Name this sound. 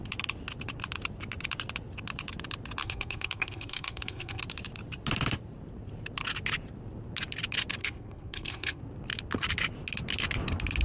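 hand blender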